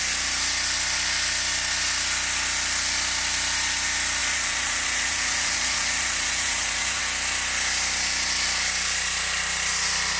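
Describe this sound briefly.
Mechpro 7 hp petrol pressure washer running steadily under load, its engine note under the loud hiss of the high-pressure jet blasting the concrete.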